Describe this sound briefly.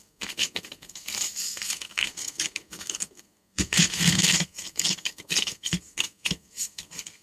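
Hands handling small parts and a metal helping-hands clamp on a wooden desk.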